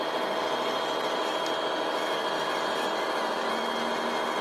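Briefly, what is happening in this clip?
Radio-controlled scale model heavy-haul truck driving slowly, with a steady engine-like drone and whine throughout.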